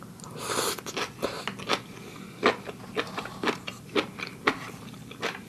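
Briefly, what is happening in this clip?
Close-miked eating of cooked mushrooms.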